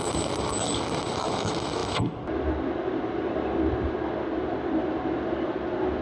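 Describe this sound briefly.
Electric welding arc crackling and spitting steadily while the final bead is run along a steel plate joint with a backing strip.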